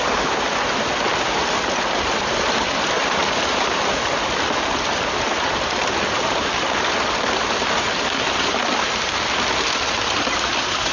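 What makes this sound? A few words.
water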